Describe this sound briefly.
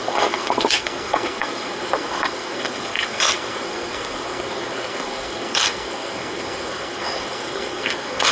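Camcorder handling noise over a faint steady hiss.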